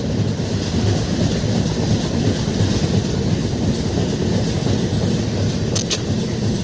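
Express passenger train coach running at speed: the steady loud noise of wheels on rails and the coach rattling, with a few brief clicks near the end.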